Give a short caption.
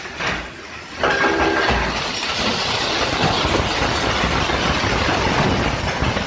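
Automatic PET bottle blow-moulding machine running.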